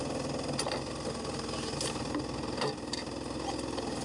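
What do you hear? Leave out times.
2014 Polaris RZR 570 side-by-side's single-cylinder engine running as it drives a rough lane, heard from inside the cab.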